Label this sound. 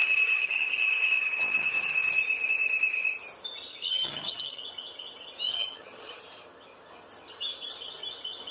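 finch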